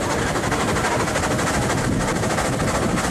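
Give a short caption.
1911 Stanley Model 85 30 hp steam car driving at speed uphill, its two-cylinder steam engine and running gear making a steady, rapid clatter over the rush of road and wind noise.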